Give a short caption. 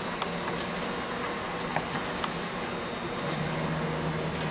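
Lindbergh 35K electric aircraft tow tractor moving a nose-wheel-cradled airplane.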